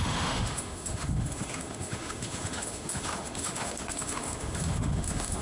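Palomino mare's hooves loping on soft arena dirt: dull, muffled hoofbeats in an uneven rhythm, with scattered light clicks. A loud rushing burst lasting about half a second comes at the very start.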